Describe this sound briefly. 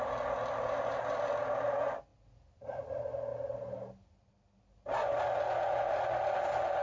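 Excalibur Phantom Force robotic chess board's motorised under-board carriage whirring as it moves pieces by itself.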